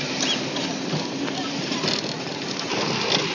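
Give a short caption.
Steady running noise of a moving bus, engine hum and road and wind noise, heard from inside at a window seat.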